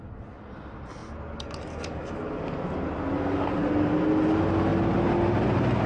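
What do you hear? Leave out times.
Rotary hammer drill boring a fixing hole into a brick wall for a pipe saddle clip.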